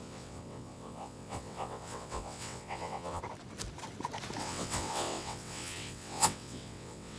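English setter chewing and crunching on a raw carrot right at the microphone, with irregular crunches and the dog's breathing. A single sharp click near the end is the loudest sound.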